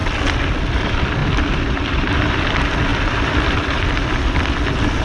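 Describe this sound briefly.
Wind rushing over the camera's microphone on a fast mountain-bike descent, over the steady crunch and hiss of knobby tyres rolling on loose gravel.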